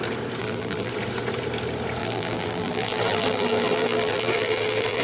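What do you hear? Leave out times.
Green Expert 1/3 HP submersible sump pump running with a steady electric hum as it pumps shallow water out of a garbage can.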